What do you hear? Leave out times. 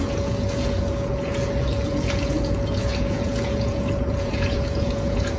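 Soft, wet squishing and small ticks of a bare hand mixing thin noodles with seasoning in a glass bowl, over a faint steady hum.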